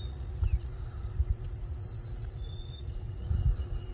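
Low, uneven rumble of wind and handling on a phone's microphone, with a few soft thumps. A few faint, thin, high whistles come through now and then.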